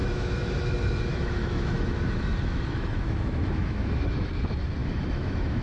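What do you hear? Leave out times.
Electric motor of a KTM Freeride E-XC enduro bike whining under way.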